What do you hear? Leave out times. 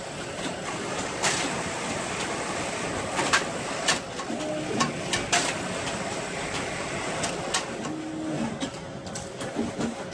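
Steady hum of an automatic placket-setting sewing machine and surrounding garment-workshop machinery, with scattered sharp clicks and clacks as the machine and its work table are loaded with shirt fronts.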